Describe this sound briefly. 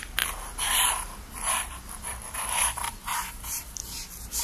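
Sofirn SD05 diving flashlight's aluminium head and body being screwed together by hand: metal threads scraping and clicking with each turn.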